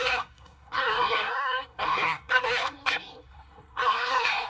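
Farmyard waterfowl giving about five loud, harsh calls in a row, each under a second long, with short gaps between them.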